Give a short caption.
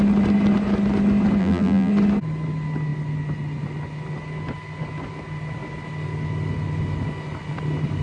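Mercury 115 hp Pro XS four-stroke outboard running steadily at speed.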